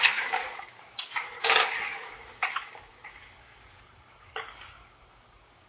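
Rustling and handling noise with many small clicks, then a single sharp click about four and a half seconds in.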